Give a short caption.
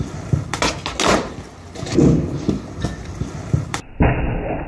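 Skateboard on concrete: several sharp clacks of the tail and deck striking the ground, with the wheels rolling in between.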